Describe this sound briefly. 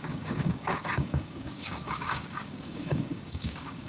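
Hands crushing and squeezing broken gym chalk reform chunks and loose chalk powder: an irregular run of dry crunches and crackles, with a few louder crunches now and then.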